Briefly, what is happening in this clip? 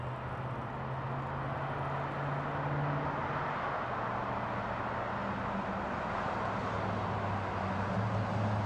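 A steady broad rumble of outdoor airport and traffic noise.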